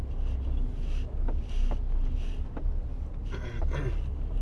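Iveco truck's diesel engine running with a steady low drone, heard from inside the cab while driving, with a few faint clicks and knocks from the cab.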